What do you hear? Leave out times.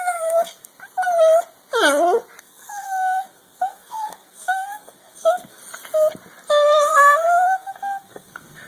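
A dachshund and a toy fox terrier squealing and whining as they play-wrestle.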